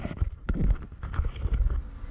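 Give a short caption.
Wind buffeting a handheld camera's microphone: an uneven low rumble with gusts.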